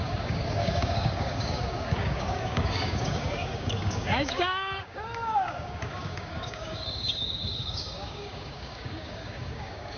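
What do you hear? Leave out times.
Basketballs bouncing on a hardwood gym floor among indistinct voices, echoing in a large gymnasium, with many short sharp knocks throughout.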